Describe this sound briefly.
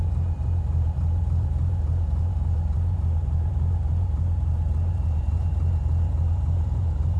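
Cessna 182A Skylane's six-cylinder Continental O-470 piston engine and propeller running steadily just after start-up, with a strong low drone and no change in speed.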